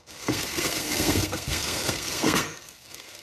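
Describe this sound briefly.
Plastic packaging bags crinkling and rustling as they are handled.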